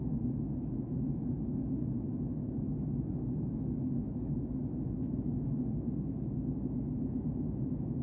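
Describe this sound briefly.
Steady low rumble inside the cabin of a Boeing 737 airliner in flight: engine and airflow noise heard from a window seat over the wing.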